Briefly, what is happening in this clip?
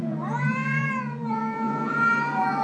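Cats yowling at each other face to face.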